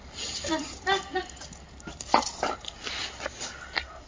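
Dogs giving a few short, high-pitched whines and yips, a cluster about a second in and a couple of sharper ones a little after two seconds, quiet overall.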